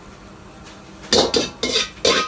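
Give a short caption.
Metal spatula clanging against a wok during stir-frying.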